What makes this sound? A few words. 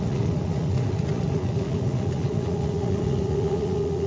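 diesel locomotive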